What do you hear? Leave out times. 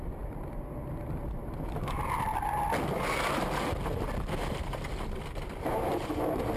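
A car driving, heard from inside, with steady engine and road rumble.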